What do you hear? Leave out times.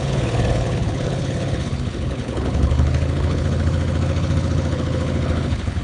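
The VW Vanagon Syncro's 2.1-litre water-cooled flat-four (Wasserboxer) engine running, heard at its exhaust.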